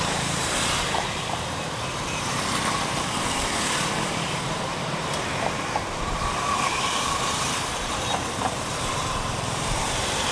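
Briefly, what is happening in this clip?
Steady road traffic noise of passing motor vehicles, with a few light clicks.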